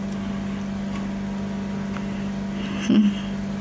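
A steady low electrical hum, with faint soft ticks of fingers working fufu through okra stew and a brief louder sound about three seconds in.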